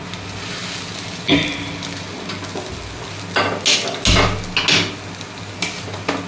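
A few sharp knocks and clanks of a metal utensil against an iron tawa as a bread sandwich is set down and shifted on it, the loudest about three and a half seconds in, over a low steady hum.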